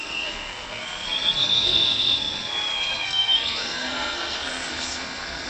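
Whine of a small electric RC plane's outrunner motor and 8040 propeller flying overhead. The pitch rises slowly, sags, then jumps up sharply about three and a half seconds in.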